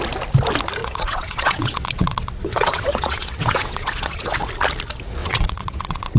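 Water splashing and trickling at a boat's side, in irregular small splashes and drips, as something is worked in the water by hand.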